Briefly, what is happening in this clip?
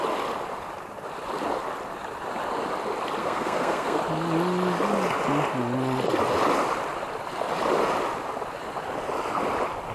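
Small waves lapping and washing onto the shore.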